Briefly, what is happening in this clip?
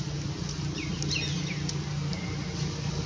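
Macaque monkey giving short, arched, high calls, about four of them, some in quick pairs, over a steady low hum.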